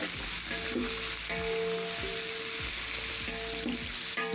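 Sliced onions sizzling in hot oil in a large metal pot while a metal ladle stirs them, knocking against the pot a few times and scraping it with a ringing note.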